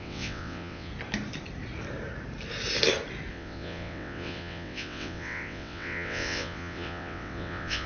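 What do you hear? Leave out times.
Close-up eating sounds: wet chewing and lip smacks, with fingers mixing rice and curry on a steel plate. Irregular sharp clicks and squelches, a few louder ones scattered through.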